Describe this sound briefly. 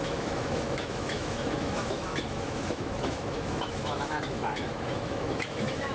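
A metal spatula scraping and clanking against a steel wok as pad thai noodles are stir-fried and sizzle. The many sharp scrapes and clicks come over a continuous sizzle and a steady drone.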